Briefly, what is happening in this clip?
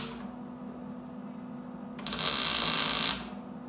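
MIG welder laying short plug welds into car-body sheet metal, filling drilled-out spot-weld holes.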